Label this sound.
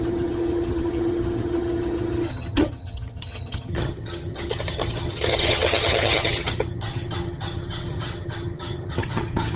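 microwave oven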